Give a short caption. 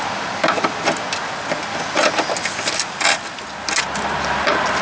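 Replacement brake line being pushed up and worked into place under a car, giving scattered light metallic clicks and knocks against the underbody.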